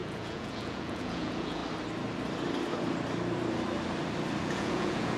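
City street traffic noise, with a steady low engine hum that grows gradually louder.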